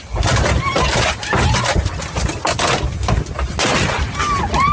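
An elephant battering a tourist jeep: a rapid, irregular run of loud crashes and bangs against the vehicle's body.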